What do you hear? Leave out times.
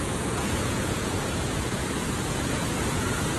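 Steady rush of falling water from the YS Falls cascades.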